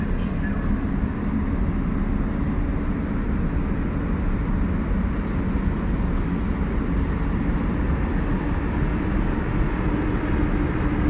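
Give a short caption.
CTL Logistics ET22 electric locomotive passing with a long freight train of loaded open coal wagons.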